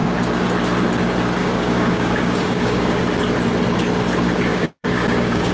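Steady bubbling of an air-driven aquarium sponge filter over a low, steady hum. The sound drops out completely for a split second about four and a half seconds in.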